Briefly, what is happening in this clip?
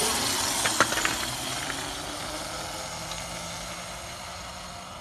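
Razor MX650 electric dirt bike riding on a concrete sidewalk: a steady whir from its chain-driven motor and tyres.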